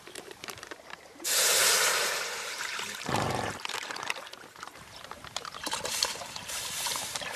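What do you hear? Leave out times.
Thick tomato soup base poured from a plastic bag into a stainless-steel hot pot.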